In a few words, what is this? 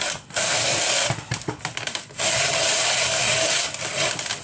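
food chopper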